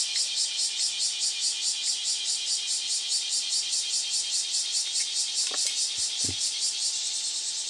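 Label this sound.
insects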